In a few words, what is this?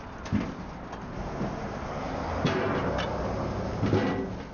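traffic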